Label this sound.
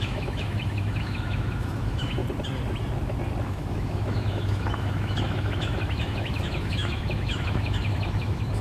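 birds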